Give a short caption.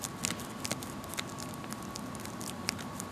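Fingernails picking and scratching at plastic shrink wrap on a box, a rapid run of irregular crinkling clicks.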